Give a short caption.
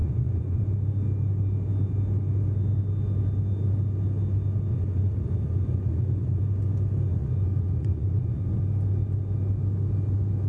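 Steady low drone of an aircraft in flight heard from inside the cabin: engine and airflow noise, with a faint steady whine above it.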